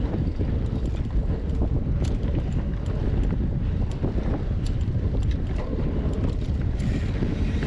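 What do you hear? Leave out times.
Wind buffeting the microphone of a camera on a mountain bike ridden at speed, a steady loud rumble with scattered sharp clicks and knocks.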